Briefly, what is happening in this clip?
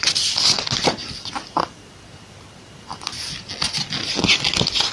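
Pages of a glossy album photobook turned by hand.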